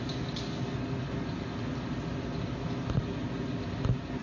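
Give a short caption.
Bone-in beef short ribs deep-frying in a wok of hot oil.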